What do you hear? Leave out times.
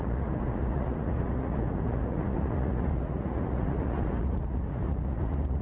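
Wind noise from the airflow of paraglider flight rushing over the camera's microphone: a loud, steady low rumble with small swells.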